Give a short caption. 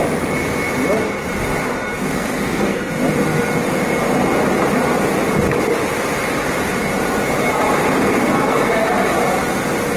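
Steady, fairly loud background hum of machinery or ventilation.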